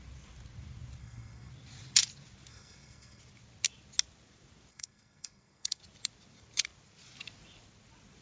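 Small scissors snipping thread and feather fibres close to a jighead: a string of short, sharp clicks, the loudest about one and a half seconds in, then a cluster of snips between about three and a half and six and a half seconds in, over faint handling rustle.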